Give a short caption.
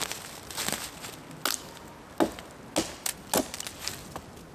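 Hultafors Hultan trekking hatchet chopping into a dead, mossy log.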